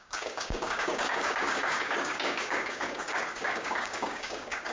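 Small audience applauding: many quick hand claps that swell within the first second and taper off toward the end.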